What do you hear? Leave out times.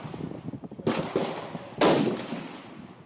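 Gunshots at a shooting range, each a sharp crack with a trailing echo. A few scattered shots come first.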